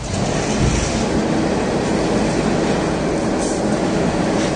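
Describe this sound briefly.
Chain-link fence weaving machine running with a steady, loud mechanical clatter and a low hum underneath.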